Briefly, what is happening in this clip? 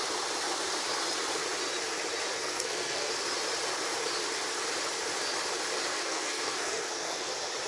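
Small cascade rushing down a narrow rock chute and splashing into a pool, a steady, even rush of water.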